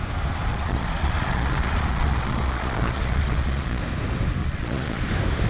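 Wind buffeting the microphone in a steady low rumble, with lake waves washing on the shore behind it.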